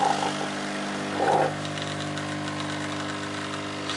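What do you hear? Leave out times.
Bosch Tassimo pod coffee machine brewing tea from a T-disc: its pump buzzes steadily as hot water is forced through the disc and tea runs into the glass.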